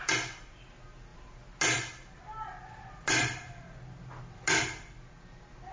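A stick tapping the seat of a wooden chair: four sharp taps about a second and a half apart, the later ones louder.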